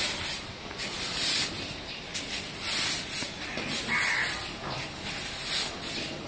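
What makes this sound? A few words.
broom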